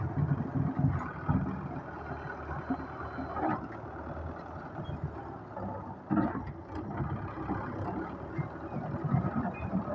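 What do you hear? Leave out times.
A Russian tractor's diesel engine runs steadily under load while its front loader works a pile of broken bricks.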